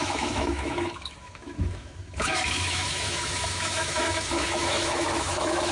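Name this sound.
toilet flush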